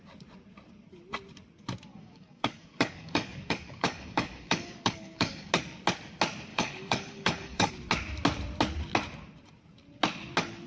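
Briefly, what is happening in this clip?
Large fixed-blade knife chopping into a wooden branch.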